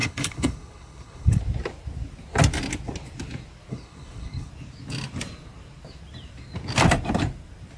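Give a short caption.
Sharp plastic clicks and knocks of car dashboard trim: caps and plugs around the head unit being worked loose and pulled out.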